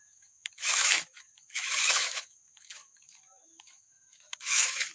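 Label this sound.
RC car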